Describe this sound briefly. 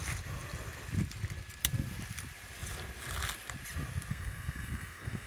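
Radio-controlled scale crawler working over a ramp of wooden poles: quiet scraping and knocking of its tyres and chassis on the wood.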